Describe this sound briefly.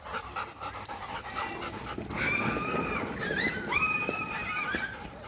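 German Shepherd-type dogs panting fast and hard from running at play.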